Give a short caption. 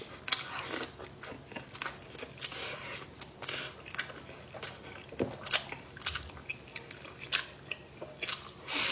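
A person eating, close-miked: irregular chewing and biting with wet mouth smacks, many short sharp clicks following one another unevenly.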